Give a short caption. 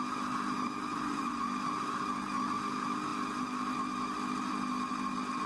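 Electric food chopper's motor running steadily at full speed, chopping minced mutton.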